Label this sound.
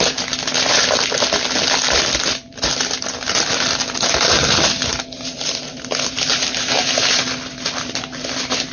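plastic packaging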